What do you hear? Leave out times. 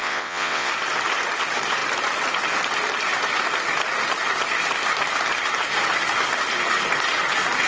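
A crowd applauding, dense steady clapping.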